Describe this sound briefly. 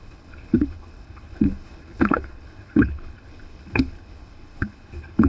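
Lake water slapping, splashing and gurgling against the side of a metal canoe hull as it is paddled along, with irregular sharp splashes.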